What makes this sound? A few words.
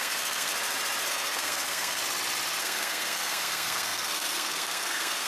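mower engine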